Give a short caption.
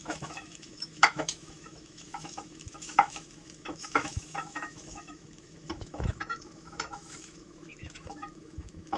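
A metal utensil scraping and clicking irregularly against a nonstick frying pan as pieces of fried marinated chicken are turned and lifted out, with a light sizzle of the frying chicken under it.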